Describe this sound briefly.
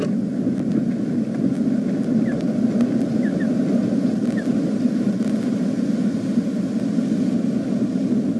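A steady low rumble.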